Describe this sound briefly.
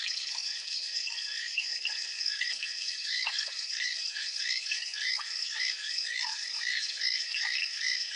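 Dense chorus of many frogs calling together.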